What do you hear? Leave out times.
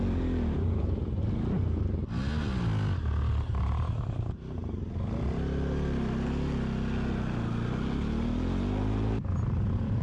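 Motorcycle engine heard from the rider's seat, revving up and falling back several times as it pulls away and shifts through the gears.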